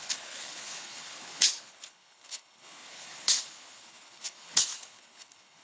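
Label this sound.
cracks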